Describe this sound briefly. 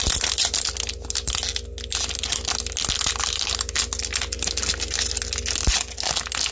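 Foil trading-card pack wrapper being torn open by hand and crinkling in bursts of crackle, with short pauses between.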